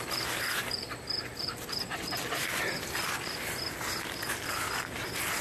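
Footsteps swishing through grass, with an insect chirping at a high pitch in an even rhythm of about three chirps a second.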